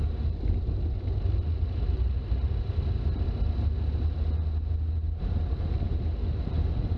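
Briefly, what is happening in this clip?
Toyota HJ61 Land Cruiser's turbo-diesel straight-six running at a steady pace with a low rumble of engine and road noise and some wind buffeting, and a faint steady high whine throughout.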